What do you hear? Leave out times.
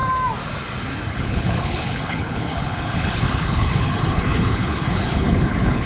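Andrew Barclay 0-4-0 saddle tank steam locomotive moving slowly, with a steady rumble and hiss of steam and steam blowing from its cylinder drain cocks.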